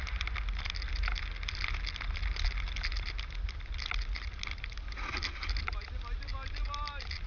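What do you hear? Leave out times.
Wind buffeting the camera microphone over the steady hiss of a splitboard sliding through fresh powder snow.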